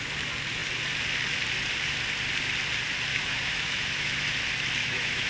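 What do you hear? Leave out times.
Large park fountain's jets splashing into its basin: a steady hiss of falling water.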